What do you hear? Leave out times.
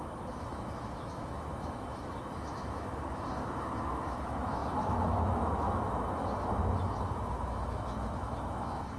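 Road traffic crossing the road bridge overhead.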